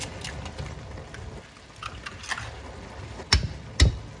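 Fresh eggs being cracked on the rim of a stainless steel pan, with two sharp knocks close together near the end. Underneath is a faint crackle of vegetables simmering in the pan.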